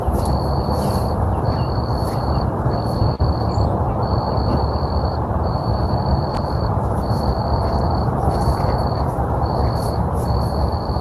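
Cricket trilling in a steady series of high, even pulses, each about half a second to a second long with short breaks between, over a low steady rumble of outdoor background noise.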